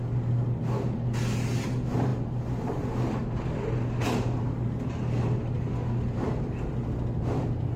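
HP DesignJet XL 3600 MFP wide-format printer running with a steady low hum while printed blueprint paper feeds out into its multi-bin collating stacker. Brief paper swishes come through, with a sharp click about four seconds in.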